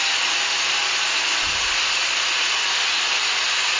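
4-inch (AG4) handheld angle grinder grinding the outside of a steel pipe, a steady grinding of the disc on the metal. There is a short low bump a little under two seconds in.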